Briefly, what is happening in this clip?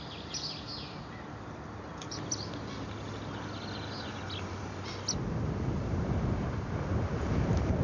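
Outdoor field recording.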